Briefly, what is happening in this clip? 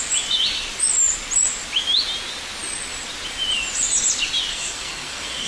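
Small birds chirping and trilling, many short calls and quick repeated notes, over faint outdoor background noise.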